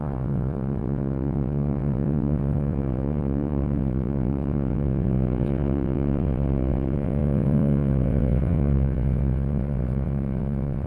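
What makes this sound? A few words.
background noise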